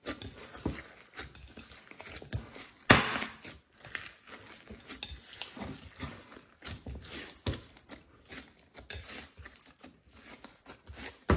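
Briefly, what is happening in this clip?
Thick glitter slime squeezed, pressed and stretched by hand in a glass bowl, giving an irregular stream of sticky clicks, pops and squelches.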